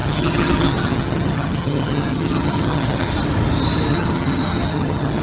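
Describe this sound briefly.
Busy city street ambience: steady traffic noise and the chatter of passing pedestrians.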